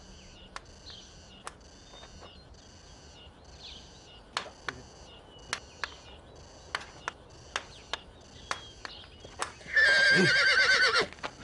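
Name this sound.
horse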